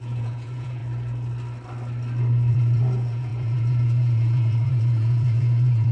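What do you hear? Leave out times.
Rotisserie motor of a 1964 Caloric Ultramatic oven humming steadily as it turns the spit rod.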